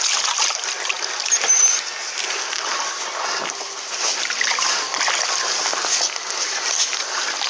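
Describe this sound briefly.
Water splashing and sloshing as a person wades in shallow water alongside a sailing kayak trimaran, pushing it off. The splashing runs on without a break.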